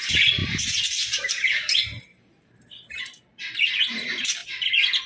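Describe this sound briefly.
A flock of budgerigars chattering and chirping, with squawks among the warbling. Several bursts of low rumble break in.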